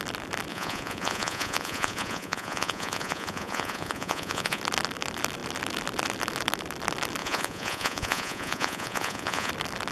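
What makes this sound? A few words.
rain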